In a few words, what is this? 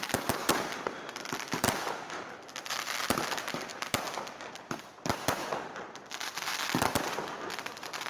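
fireworks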